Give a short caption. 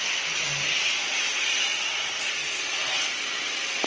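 Pressure water jet from a pump-fed spray wand hitting the plastic base of a top-loading washing machine tub, a steady hiss.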